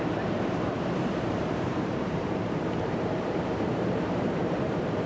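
Steady roar of water discharging from a hydroelectric dam's spillway, an even rushing noise with no change.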